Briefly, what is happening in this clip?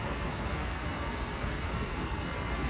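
Steady road and wind noise heard inside a car driving along a highway: tyres on the road and air rushing past, an even, unchanging rush that is heaviest in the bass.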